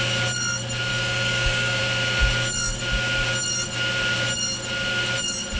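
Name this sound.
table saw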